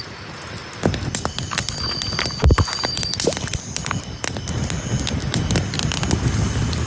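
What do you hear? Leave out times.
Scattered light clicks and knocks of small objects being handled.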